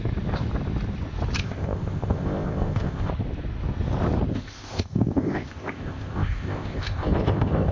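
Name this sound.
wind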